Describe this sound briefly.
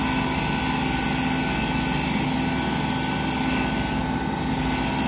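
Small CNC wood lathe running steadily while its automatic cutter turns a spinning wooden workpiece.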